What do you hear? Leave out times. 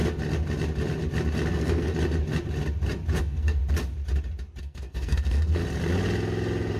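1985 Chevy C10's ZZ4 350 small-block V8 running loudly through long-tube headers and Spintech Pro Street 6000 mufflers.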